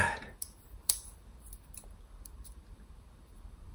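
Gareth Bull Shamwari front-flipper folding knife with a Gambler pivot, its blade and lock clicking as it is flipped and closed against a strong detent: one sharp click about a second in, then several faint ticks.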